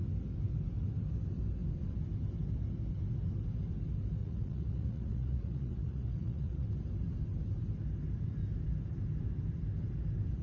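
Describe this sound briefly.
Steady low rumble of jet engine and airflow noise inside an airliner cabin in flight.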